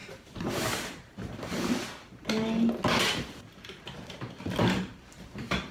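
A large cardboard box being handled and turned around on a tabletop: a run of scrapes and rustles with a few sharp knocks, the loudest a little after two and a half seconds in.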